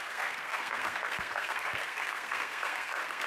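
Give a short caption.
A large seated audience applauding.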